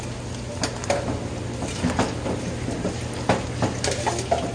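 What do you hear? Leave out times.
Metal ladle scraping and knocking against a wide metal pan of tteokbokki.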